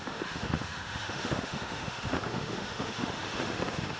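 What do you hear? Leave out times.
New Holland combine harvester running steadily while harvesting swathed canola: an even rush of engine and threshing-machinery noise.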